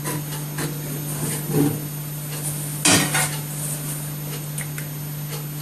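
Kitchenware being handled: one sharp click about three seconds in and a few faint ticks, over a low steady hum.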